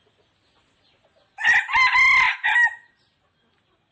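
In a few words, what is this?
junglefowl rooster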